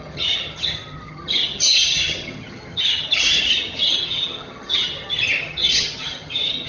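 A group of exhibition (English) budgerigars chattering and squawking: an irregular run of short scratchy calls, about two a second, with no break.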